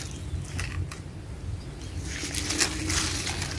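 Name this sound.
leaves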